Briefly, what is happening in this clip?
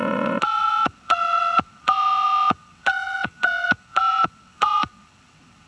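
Two quick clicks.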